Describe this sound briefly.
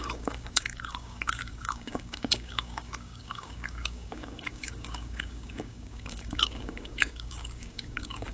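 Close-up chewing of Fini sugar-coated sour gummy candy, picked up right at the mouth by a binaural microphone: wet, sticky mouth sounds with a steady run of small clicks and smacks.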